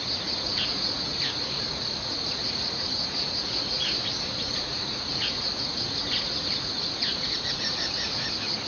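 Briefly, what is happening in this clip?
Steady chorus of crickets and other insects chirping, with brief bird chirps scattered through it.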